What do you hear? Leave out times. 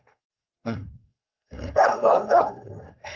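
English bull terrier alarm-barking at a noise outside.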